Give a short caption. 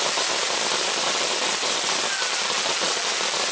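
Tezutsu hanabi, a hand-held bamboo-tube firework, spraying a fountain of sparks.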